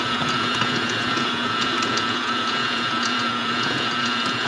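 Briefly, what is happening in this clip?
Electric stand mixer running steadily, its motor giving a constant whine and hum as the attachment kneads bread dough in a steel bowl, with faint scattered ticks.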